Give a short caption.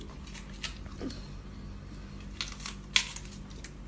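A husky crunching and chewing a crisp green vegetable taken from a hand: irregular crisp crunches, a few louder than the rest, over a steady low hum.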